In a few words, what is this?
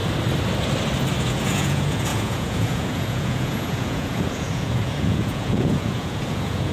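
street traffic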